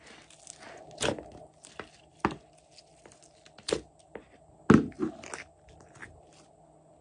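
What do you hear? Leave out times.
Glossy slime being pressed, squeezed and pulled by hand, giving irregular sharp clicks and crackling pops as it sticks and tears apart.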